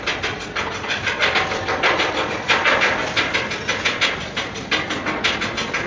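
A rapid, uneven clatter of clicks and knocks, several a second, over a steady background noise.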